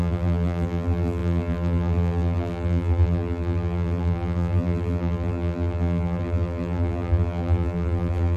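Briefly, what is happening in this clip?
Airliner cabin noise during the descent to landing: steady jet-engine and rushing-air noise, heaviest in the low end, with faint steady hums underneath.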